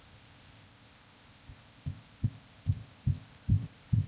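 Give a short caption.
Muffled hammering from someone building a chicken coop about 25 m away, picked up faintly by a phone buried in the ground.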